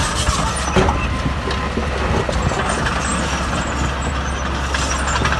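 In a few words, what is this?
construction machinery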